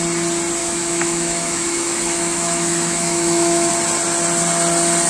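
Hydraulic ground power unit (hydraulic mule) running steadily, a low motor hum with a higher whine above it, a little louder near the end.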